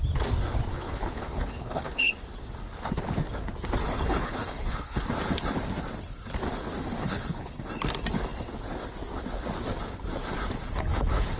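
Cube Two15 downhill mountain bike ridden fast over a dry dirt and rock trail: tyres crunching and skidding on the dirt, with many quick knocks and rattles from the bike over bumps, and wind rumbling on the microphone.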